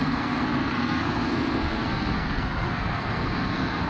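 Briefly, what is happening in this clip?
M-84 main battle tank's V12 diesel engine running under load as the tank drives and turns on gravel, its note swelling and easing.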